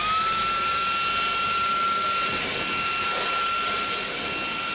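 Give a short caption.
Easine by ILIFE M50 cordless handheld vacuum cleaner switched on.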